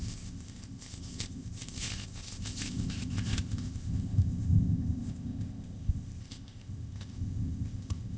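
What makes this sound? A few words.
twigs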